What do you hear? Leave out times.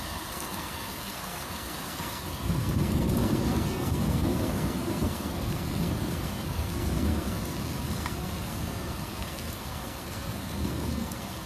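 Heavy thunderstorm: steady rain with rolling thunder.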